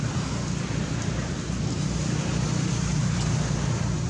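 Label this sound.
ambient noise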